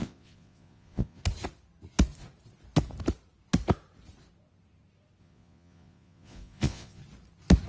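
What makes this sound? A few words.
knocking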